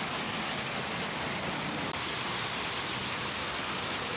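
Water from a street fountain splashing over its metal sculpture into the basin: a steady rush of falling water.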